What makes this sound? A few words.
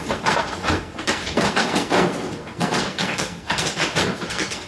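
plastic bag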